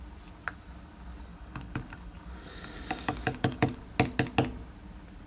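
Small metal lock parts clicking as a DOM IX dimple lock cylinder is handled and disassembled. There is a single click about half a second in, then a quick run of about ten light, sharp clicks in the middle.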